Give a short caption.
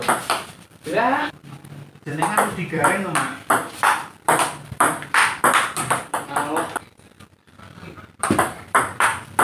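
Table tennis ball clicking back and forth in a rally, sharp taps of the ball on the rubber paddles and the table. The clicks come in runs.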